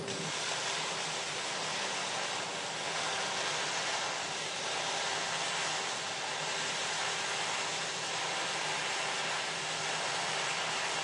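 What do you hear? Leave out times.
MIG welding arc running a continuous bead on a steel I-beam.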